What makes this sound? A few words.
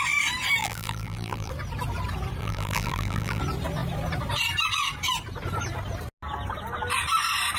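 rooster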